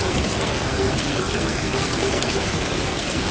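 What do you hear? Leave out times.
Steady splashing and trickling of water from garden fountains and a shallow fountain channel, with faint voices of people nearby.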